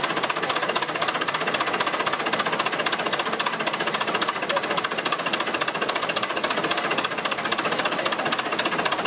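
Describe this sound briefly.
Antique belt-driven threshing machine running: a loud, dense, steady rattle and clatter of its working parts.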